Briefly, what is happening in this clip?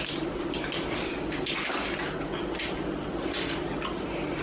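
Eating a foil-wrapped chocolate candy: chewing and the crinkle of the foil wrapper in the hand make scattered small clicks and crackles.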